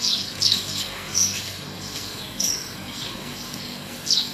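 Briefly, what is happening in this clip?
A small bird chirping over and over.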